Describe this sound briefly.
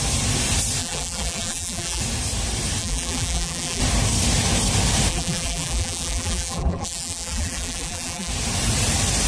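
Gravity-feed automotive spray gun hissing steadily as compressed air atomizes clear coat onto a car's body panels.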